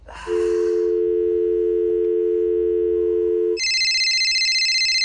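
Telephone call tones: a steady two-note dial tone for about three seconds, then a higher-pitched steady tone for the last two seconds.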